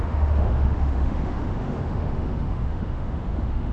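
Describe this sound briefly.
City street traffic.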